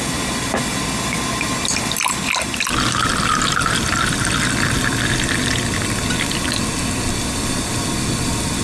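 A few sharp clicks, then a persimmon traditional liquor being poured out, the pitch of the pour rising as the vessel fills over about three seconds.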